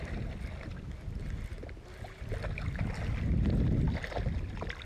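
Wind rumbling on the microphone, swelling about three and a half seconds in, with scattered small clicks and splashes as a hooked pickerel is played toward a kayak on a rod.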